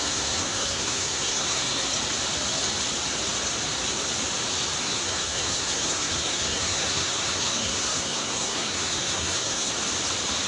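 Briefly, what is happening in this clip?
Steady hiss of water, even and unbroken, with no separate splashes or other events standing out.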